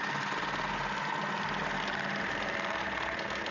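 Thermomix food processor running the Cutter accessory's spinning grating disc, shredding a carrot pressed down the feed chute: a loud, steady whirring motor with a rough shredding texture.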